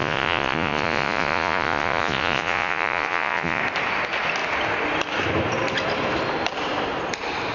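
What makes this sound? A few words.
table tennis ball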